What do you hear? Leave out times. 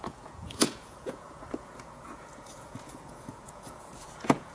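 Cordless drill-driver driving a screw into the uPVC window frame.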